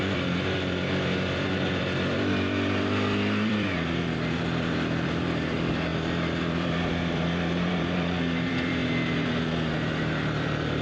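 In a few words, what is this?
motorcycle engine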